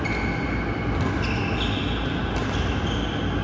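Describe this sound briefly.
Badminton multi-shuttle drill in an indoor hall.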